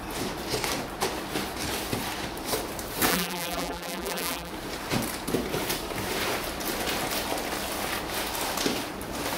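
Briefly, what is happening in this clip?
Hands tearing and peeling packing tape and plastic wrap off a long cardboard parcel: irregular rustling and tearing with scattered sharp knocks and scrapes.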